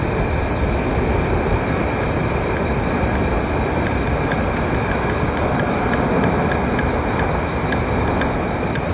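Night insects, crickets, chirping in a steady chorus, with a regular pulsing chirp about three times a second through the middle.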